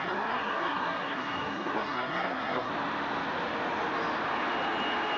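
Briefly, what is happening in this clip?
Steady rushing noise of town road traffic heard from high above, unbroken and even throughout.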